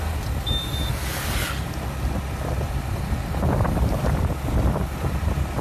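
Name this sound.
motorcycle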